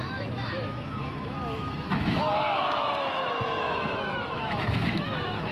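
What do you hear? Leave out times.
A large tracked excavator running.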